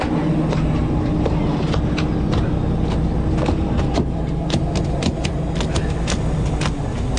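Fishing boat's engine and deck machinery running steadily with a low hum, over frequent sharp clicks and knocks of gear and fish handling on the deck.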